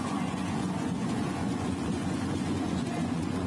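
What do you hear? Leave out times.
Steady din of a large crowd in a packed indoor sports hall.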